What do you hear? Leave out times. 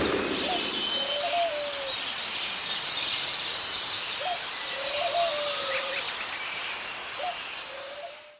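Turkey gobbling among woodland birdsong, with three loud sudden bangs.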